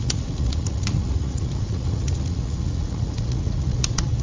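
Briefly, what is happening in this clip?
Wood logs burning in a fireplace: a steady low rumble of the flames, with frequent sharp crackles and spits from the burning wood.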